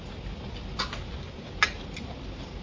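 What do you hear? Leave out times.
Metal spoon and fork clinking and scraping against a stainless steel serving bowl and a plate while food is scooped, as a handful of short, sharp, irregular clinks.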